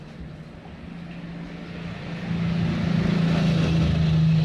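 A motor vehicle's engine going by, its steady hum and road noise swelling over a few seconds and then easing off.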